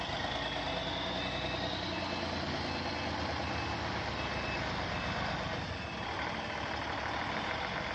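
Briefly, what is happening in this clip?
Heavy diesel engine running steadily.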